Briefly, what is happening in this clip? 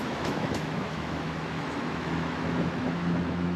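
Steady rumble of passing vehicles.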